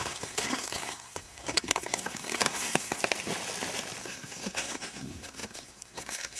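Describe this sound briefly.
Dry freeze-dried chicken pieces being shaken out of a crinkly foil-lined Mountain House pouch into a metal pot of water: the pouch rustles and crinkles throughout over a rapid patter and clicking of falling pieces.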